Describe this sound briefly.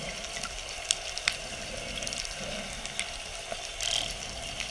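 Muffled sea water heard through a submerged camera.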